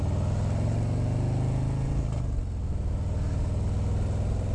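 Harley-Davidson bagger's engine accelerating with its note rising, then dropping as the throttle eases off about two seconds in, with wind rushing past the rider's helmet microphone.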